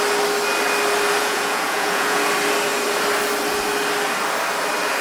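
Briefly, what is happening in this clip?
ProTeam MegaVac backpack vacuum running steadily, sucking air through its wand and floor tool across a hardwood floor: an even rush of air with a steady motor whine.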